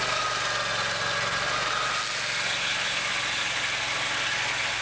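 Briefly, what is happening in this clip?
Timberline 4410 portable sawmill at work: its 30 hp Kohler gas engine runs steadily under load while the circular edger blades saw through a log, cutting a board.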